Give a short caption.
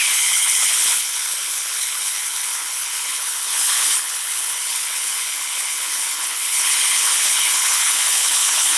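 ECHO 58-volt battery chainsaw cutting through a log. Its electric motor whines up to speed at once, runs steady with a rising and falling pitch as the chain bites the wood.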